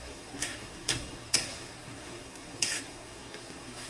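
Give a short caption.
Plastic power-supply connectors and wires clicking and knocking against the metal PC case as hands route and plug in the cables. About nine sharp, irregular clicks.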